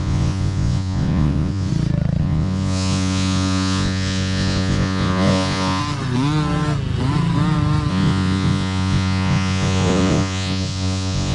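Several mini dirt bike engines revving hard as the bikes ride past, the pitch climbing and dropping again and again with throttle and gear changes.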